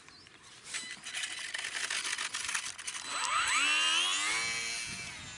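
Electric motor and propeller of a small RC park-flyer plane revving up: a whine that climbs steeply in pitch about three seconds in, holds, then slowly fades.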